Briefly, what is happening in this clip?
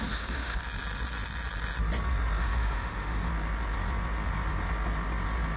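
Electric arc welding on steel: a steady hiss from the arc over a constant low hum.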